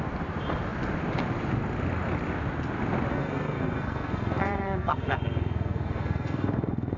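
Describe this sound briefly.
City road traffic heard from a moving bicycle: motorcycle and car engines running close by.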